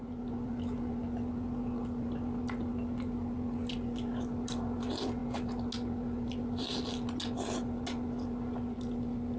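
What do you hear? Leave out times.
Close-miked chewing and mouth sounds of a person eating.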